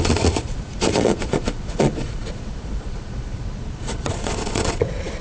Caballero Fabriek, binckhorst, den Haag
Saving boat on ice, contact mics
Laak, The Netherlands, 6 February